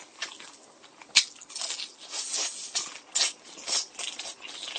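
Crunchy biting and chewing of a piece of sauce-dipped boneless fried chicken, with one sharp loud crunch about one and a half seconds in and a thick run of crunching chews after it.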